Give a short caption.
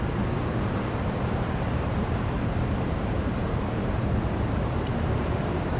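Harris Badger two-ram baler's hydraulic power unit running with a steady low drone and hum.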